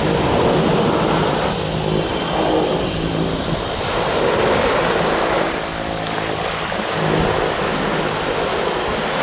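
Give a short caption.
Seaplane's propeller engines running on the water, a steady drone with a thin high whine that slowly rises and falls.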